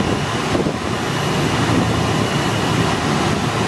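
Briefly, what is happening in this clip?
Steady loud rush of air streaming past a glider's cockpit in flight, with a faint high whistle that comes and goes.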